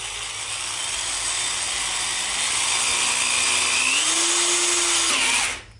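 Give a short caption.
Electric drill running in forward, the hole saw's pilot bit boring through a rubber snowmobile track.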